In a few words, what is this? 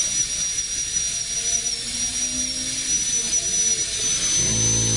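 rotary tool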